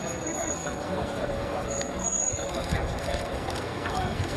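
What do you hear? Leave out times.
A car engine running close by, a steady low rumble, with crowd voices over it.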